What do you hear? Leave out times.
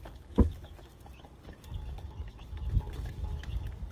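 Baby chicks and ducklings peeping, many short high chirps scattered throughout.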